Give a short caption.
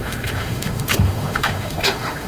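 Shallow seawater lapping and trickling around a wader in a wetsuit.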